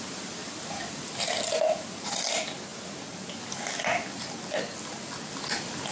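A dog biting and crunching a raw carrot: two loud bursts of crunching a second or two in, then single crunches about once a second.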